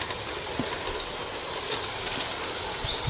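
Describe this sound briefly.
LGB garden-scale model train, an electric model of a Corpet-Louvet 0-3-0 tank locomotive with coaches, running across a wooden trestle bridge: a steady hum of the motor and gears with the rolling of the wheels and a few irregular clicks from the track.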